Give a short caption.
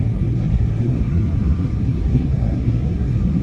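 Airliner cabin noise on an Airbus: a steady low rumble of engines and airflow heard from inside the cabin.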